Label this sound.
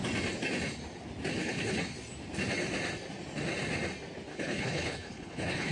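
freight train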